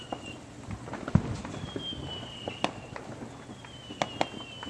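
Distant fireworks and firecrackers popping and banging at irregular intervals, the loudest bang about one and a half seconds in. Between them come several thin high whistles, each sliding slightly downward in pitch over about a second.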